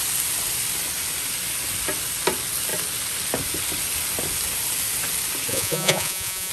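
Sliced meat, onions and bell peppers sizzling in a stone-coated frying pan while a wooden spatula stirs them, with scattered light knocks and scrapes of the spatula on the pan, the loudest about six seconds in.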